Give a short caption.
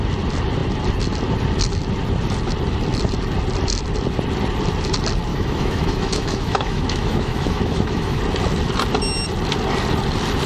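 Steady wind rush on a Cycliq bike camera's microphone, mixed with tyre noise on asphalt, while cycling at about 25 km/h, with a few brief clicks.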